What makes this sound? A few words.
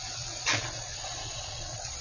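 running water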